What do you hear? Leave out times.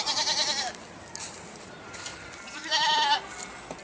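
Sheep bleating repeatedly.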